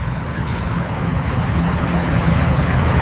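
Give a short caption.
Heavy mining dump trucks running, their diesel engines making a steady low engine noise with hiss.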